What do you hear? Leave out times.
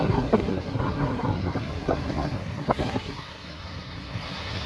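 Wind buffeting the microphone in uneven gusts, with people talking in the background.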